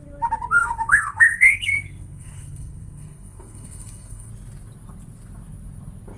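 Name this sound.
songbird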